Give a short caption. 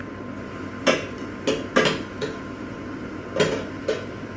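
Metal pots, pan lids and utensils knocking and clinking on a stovetop: scattered sharp clacks, several in quick clusters, with two brief ringing pings, over a faint steady hum.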